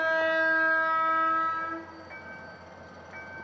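Diesel locomotive's multi-tone air horn sounding one long blast of about two seconds, over the low rumble of the approaching train. After the blast a level-crossing warning signal chimes about once a second.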